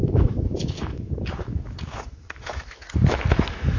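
Footsteps on a dry dirt and gravel hiking trail: a run of irregular short scuffs and crunches as someone walks along it.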